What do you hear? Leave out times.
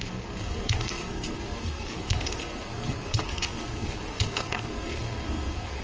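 Scissors snipping small pieces of ping pong ball plastic.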